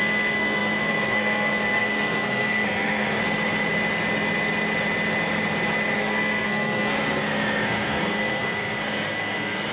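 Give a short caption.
Helicopter engine and rotor noise heard inside the cabin in flight: a loud, steady drone with a high, steady whine.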